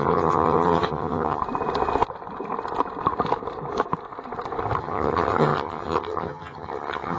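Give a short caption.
Underwater noise picked up by a submerged camera while snorkeling.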